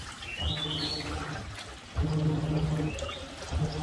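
Water from a hose pouring and splashing into the plastic coolant tray of a slow-speed metal cut-off saw. A bird chirps a few times.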